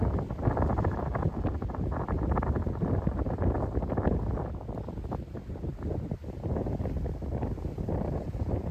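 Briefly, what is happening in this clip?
Loud wind buffeting the microphone by choppy sea, a rumbling rush that rises and falls in gusts.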